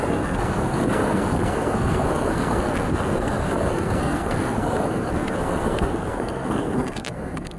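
Wind buffeting a helmet-mounted camera's microphone as a horse gallops over grass, a steady loud rumble with the gallop underneath. A couple of sharp clicks come near the end.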